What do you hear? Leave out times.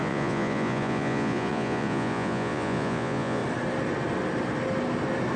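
Truck cab noise while driving: the diesel engine running with the cab rattling.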